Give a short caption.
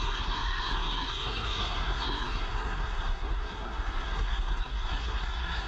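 Racing kart engine running at speed.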